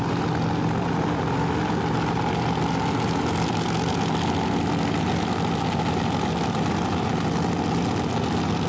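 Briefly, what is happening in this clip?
Funny car drag-racing V8 engine idling loudly and steadily, a deep even rumble with no revving.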